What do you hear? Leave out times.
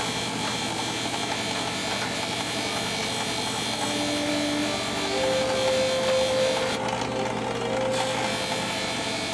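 Drill press spinning an abrasive disc, with a small workpiece held against its edge: a steady motor hum under a rasping sanding hiss.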